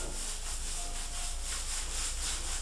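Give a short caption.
Bathwater sloshing softly while a cat is washed in a bathtub, with hands rubbing its wet fur.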